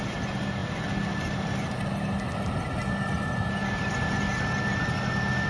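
Tractor engine running steadily under load, driving a power harrow and seed drill combination as its tines work the soil, with a steady high whine over the machinery noise.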